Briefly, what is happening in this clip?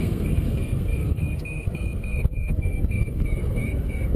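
Heavy wind rushing over the microphone, with a paragliding variometer beeping steadily on top, its pitch drifting up and down as the climb rate changes, the sign that the glider is climbing in lift.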